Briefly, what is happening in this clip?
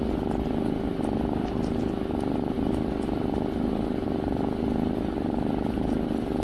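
Domestic cat purring steadily and continuously.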